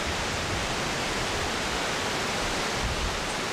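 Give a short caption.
Wind blowing across the microphone: a steady loud rush of noise with low buffeting gusts now and then.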